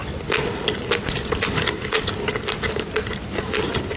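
Black flying fish roe (tobiko) being chewed close to the microphone, the eggs popping in sharp, crisp clicks about twice a second.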